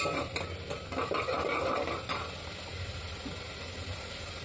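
A steel spoon stirring masala frying in oil in an aluminium pressure cooker, scraping and knocking against the pot. About two seconds in the stirring stops and only a steady sizzle of the frying masala remains.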